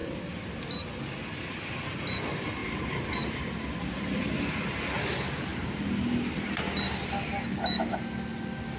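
Canon multifunction copier's control panel giving short, high beeps, about five of them, as its touchscreen keys are pressed, with a single sharp click between the last ones. Near the end a steady whine starts as the machine begins scanning.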